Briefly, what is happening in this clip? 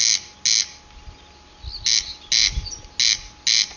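Corn crake calling.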